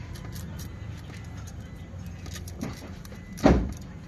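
Small metallic clicks and knocks of a steel seal-installer sleeve being worked on the crankshaft nose as the Tata 2.2 engine's front crankshaft oil seal is pressed home, with one heavier tap about three and a half seconds in.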